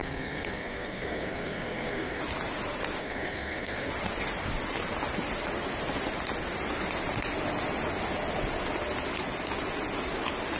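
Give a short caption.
Insects droning in woodland: a steady high-pitched buzz that runs on unbroken, with scattered faint clicks.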